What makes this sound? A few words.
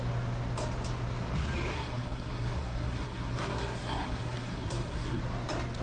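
cordless driver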